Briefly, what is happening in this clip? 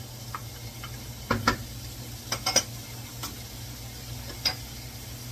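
Onion and garlic sizzling in oil in a frying pan while a wooden spoon stirs them, with irregular sharp knocks and scrapes of the spoon against the pan.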